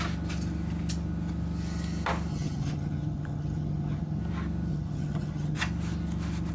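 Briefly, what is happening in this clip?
A hand brushes and rubs over a fur hide in a few irregular strokes.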